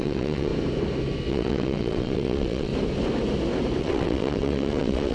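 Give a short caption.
Vespa GTS 300 hpe scooter's single-cylinder engine, through an Akrapovic exhaust, pulling hard from a standstill.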